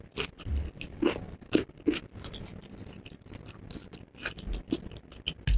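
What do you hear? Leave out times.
A mouth biting and chewing crispy fried chicken.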